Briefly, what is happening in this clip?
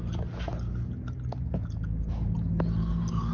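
A steady low hum with scattered small clicks and soft rustles, a few sharper clicks among them.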